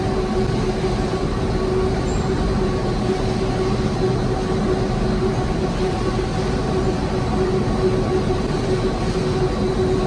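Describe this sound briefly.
Industrial octagonal drying and polishing drums for wooden spoons running, a loud, steady machine noise with a constant drone.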